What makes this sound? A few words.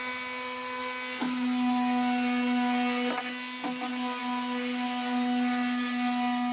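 sander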